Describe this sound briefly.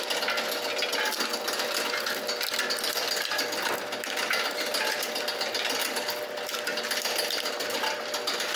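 Cashew nut shelling machine running: a fast, continuous clatter of its spring-loaded cutters cracking the nuts, with shells and kernels rattling onto the wire mesh screen, over a steady hum.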